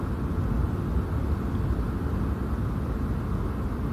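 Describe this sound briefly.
Steady low rumble of a Shinkansen train, as heard inside the passenger cabin.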